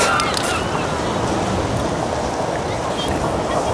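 Steady wash of the sea breaking over shoreline rocks, with faint distant voices in the first second.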